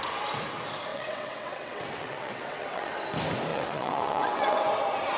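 Futsal ball being kicked and bouncing on a wooden sports-hall floor amid shouting voices of players and spectators, with a solid thump about three and a half seconds in. The shouting grows louder near the end as play presses toward the goal.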